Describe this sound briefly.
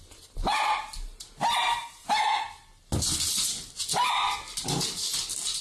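Small dog barking repeatedly.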